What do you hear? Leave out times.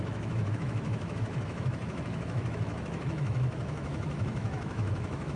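Yuemei multi-needle cap embroidery machine stitching at speed: a rapid, steady mechanical clatter of the needle bar.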